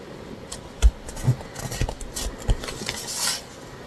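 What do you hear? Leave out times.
Paper being handled for a collage.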